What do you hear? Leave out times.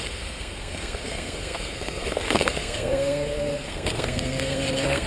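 Footsteps brushing through dry grass, with a few crackles of stalks and twigs.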